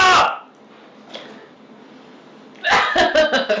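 A short loud vocal exclamation at the start, then a quiet pause, then laughter breaking out about three seconds in.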